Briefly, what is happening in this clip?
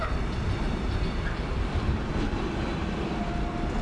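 Container freight train of flat wagons rolling past close by: a steady rumble of steel wheels on the rails with clickety-clack over the joints and short squealing tones here and there.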